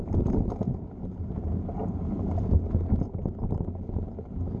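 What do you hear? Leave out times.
Mountain bike riding fast over a dirt singletrack, heard through a bike-mounted action camera: wind buffeting the microphone over a steady rumble of tyres on dirt, with frequent small rattles and knocks as the bike jolts over roots and bumps.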